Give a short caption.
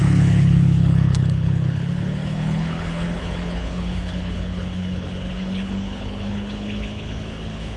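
Motor vehicle engine passing on the road close by.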